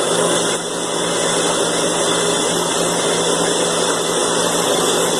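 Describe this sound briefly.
Water running steadily from a bathtub tap.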